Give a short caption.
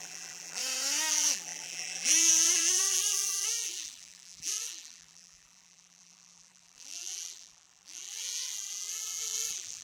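Small nitro glow engine of a radio-controlled buggy: three quick throttle blips.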